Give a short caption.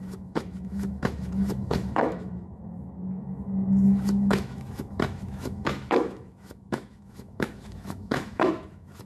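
A deck of tarot cards being shuffled by hand.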